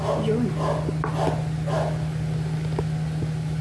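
Handling noise as the camera is moved: a sharp click a little over a second in and a softer one near three seconds, over a steady low hum and a woman's quiet speech.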